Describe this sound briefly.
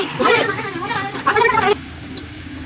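Open-end spanner clicking and tapping on the nut and copper clamp as a new battery terminal is tightened onto the post: a few sharp metallic clicks, over a steady low hum.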